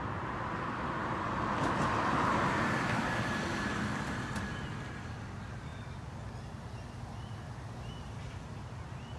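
A passing road vehicle: a broad rushing noise that swells to a peak about one and a half to two and a half seconds in and then fades into a steady background hum. Several short, high chirps come from about halfway through.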